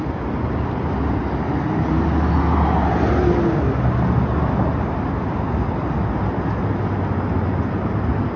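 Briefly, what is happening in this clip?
Street traffic noise with vehicles passing.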